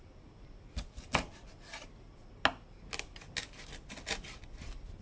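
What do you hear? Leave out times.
A broad-bladed kitchen knife chopping a whole hilsa fish into steaks on a wooden cutting board: irregular sharp knocks as the blade cuts through the fish and strikes the board, a few close together at a time.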